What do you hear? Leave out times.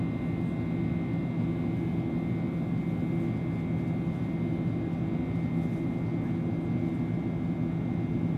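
Cabin noise of a Boeing 767-400(ER) climbing after takeoff, heard from inside next to the wing: the turbofan engines and airflow make one steady, unchanging drone with a strong low hum and a few faint steady higher tones.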